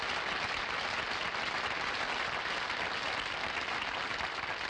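Studio audience applauding, a steady clatter of many hands that fades near the end.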